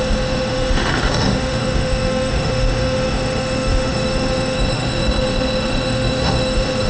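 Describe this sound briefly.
Olivetti NetStrada 3200 server running, a steady hum with several fixed whining tones.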